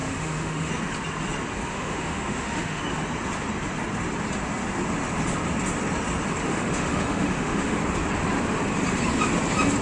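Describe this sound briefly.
Old passenger coaches and four-wheel goods wagons rolling past on the adjacent track, their wheels clattering over the rails with sharp clicks now and then.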